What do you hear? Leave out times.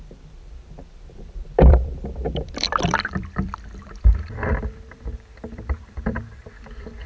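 Muffled underwater sound picked up through an action camera's waterproof housing: water sloshing and moving around the case.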